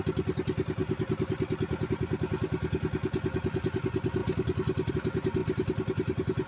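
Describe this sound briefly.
Engine of a motorized outrigger fishing boat running steadily under way, a fast, even pulsing drone that does not change.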